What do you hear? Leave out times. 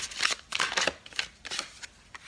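Tarot cards being handled and shuffled by hand: a string of irregular, sharp card snaps and flicks.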